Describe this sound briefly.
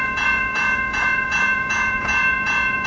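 Railway crossing bell starting up and ringing steadily in rapid, regular strokes as the signals activate.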